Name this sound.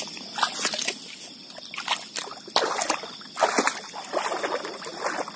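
wading water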